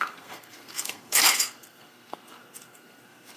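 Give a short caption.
Metal hand tools clinking and clattering as they are picked up and put down on a hard surface.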